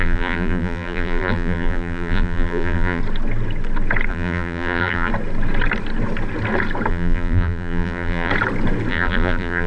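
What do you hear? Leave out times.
Nelo Vanquish 3 sprint kayak under racing pace.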